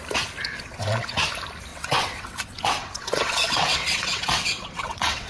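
Shallow water in a flooded paddy field splashing and dripping as hands grope through it for snakehead fish: a string of irregular sharp drips and splashes.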